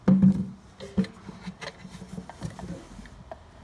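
Paulownia (kiri) wood tansu drawer being handled and slid back into the chest: a wooden knock, a second smaller knock, then wood rubbing on wood with small clicks.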